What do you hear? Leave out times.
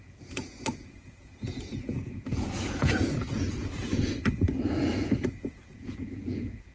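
Small metal clicks, knocks and scrapes of hands working the bolts of an aftermarket spacer on a car's throttle pedal.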